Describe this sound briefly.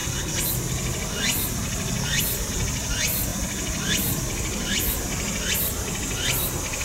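Outdoor chirping.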